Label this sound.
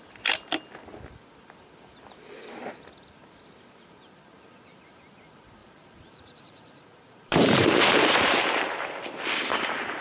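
rifle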